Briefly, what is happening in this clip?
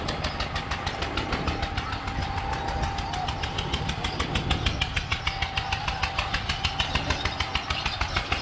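An engine running steadily with a fast, even pulse, amid the machinery of fairground rides.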